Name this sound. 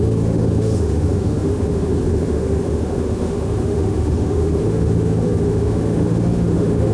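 turn signal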